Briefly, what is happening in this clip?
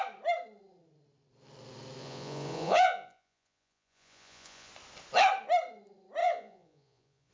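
Cavalier King Charles spaniel growling and barking: four bouts in which a low rumbling growl swells into short sharp barks, about seven barks in all, with brief silences between bouts.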